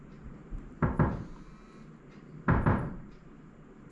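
Knuckles knocking on a wooden panel door: two quick double knocks, about a second and a half apart.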